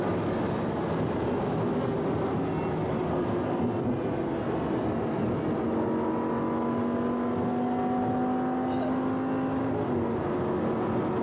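Tuned Audi R8 V10 engine running at high speed, around 200 km/h, heard from inside the cabin under heavy wind and tyre noise. The engine note climbs slowly past the middle, then drops about nine and a half seconds in.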